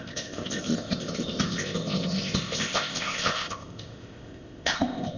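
Sugar syrup pouring and draining out of a lifted stainless steel colander insert full of orange segments into the pot beneath, stopping a little before four seconds in. About a second later comes a short metallic clank with ringing.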